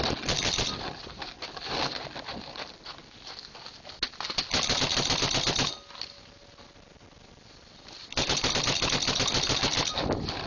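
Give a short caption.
Paintball marker firing rapid strings of shots in three long bursts, with scattered single shots in between.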